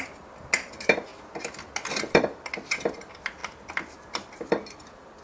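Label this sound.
metal tool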